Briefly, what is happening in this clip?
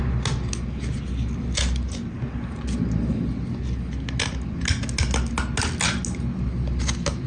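Knife blade scraping and chipping dried clay layers off a clay block: irregular crisp cracks and snaps as flakes break away and drop.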